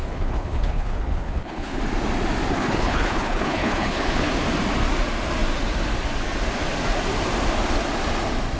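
Ocean surf breaking and washing onto a sandy beach, with wind rumbling on the microphone. About one and a half seconds in, the sound suddenly shifts from a low wind rumble to a fuller wash of surf.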